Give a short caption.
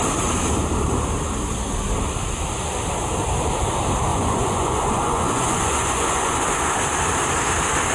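Steady rush of lake water spilling over a stepped overflow weir.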